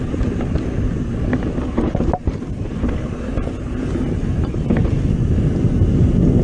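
Wind buffeting the microphone and mountain bike tyres rolling over a dirt singletrack on a fast descent. A few sharp knocks and rattles come about two seconds in and once more later, and the rush grows louder near the end.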